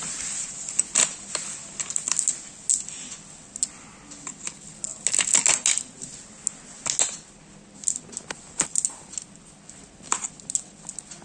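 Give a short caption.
Clear plastic packaging crinkling and rustling in irregular bursts, mixed with sharp clicks and taps of plastic items knocking against a plastic box.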